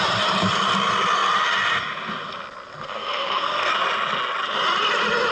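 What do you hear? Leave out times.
Scale RC crawler trucks' electric motors and gearboxes whining as they crawl over dirt and dry leaves.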